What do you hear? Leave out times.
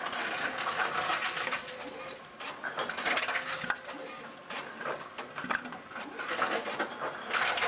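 Tomra T-Series reverse vending machine taking in plastic bottles and crushing them.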